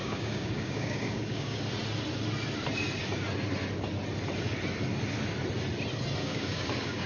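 Loaded freight hopper wagons rolling past in a steady rumble of steel wheels on rail, with faint wheel squeal now and then and light clicking over the rail joints.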